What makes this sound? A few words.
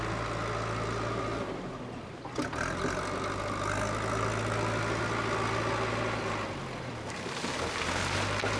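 backhoe loader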